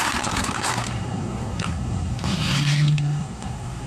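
Dry rolled oats and their crinkly packaging being handled and shaken into a plastic storage bin: a loud crackling rush at the start, a second short burst about a second in, then a softer rustle around three seconds in.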